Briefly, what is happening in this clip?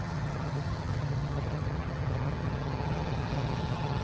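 Old crawler bulldozer's engine running steadily as the machine plows through deep snow, growing a little louder as it comes closer.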